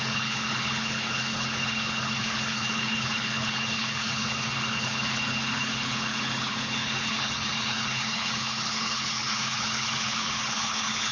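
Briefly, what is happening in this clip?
Vickers Vanguard's Rolls-Royce Tyne turboprop engines running on the ground with a steady high whine.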